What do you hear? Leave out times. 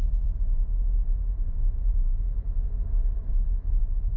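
Car cabin noise while driving: a steady low rumble of engine and tyres with a faint running hum. A few light clicks sound through it.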